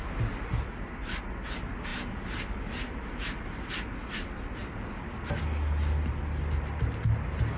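Silicone pastry brush swishing over a sheet of bread dough, spreading butter in quick even strokes about two to three a second, with fainter, quicker strokes later. A single soft thump near the end.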